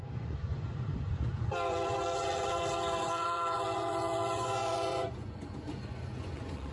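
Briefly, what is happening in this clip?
Union Pacific EMD SD40 diesel locomotives sound a multi-chime air horn: a short blast.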